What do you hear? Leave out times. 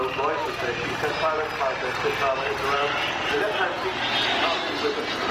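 Avro Vulcan bomber's four Olympus turbojets at full power on the takeoff roll and climb-out: a continuous loud jet roar.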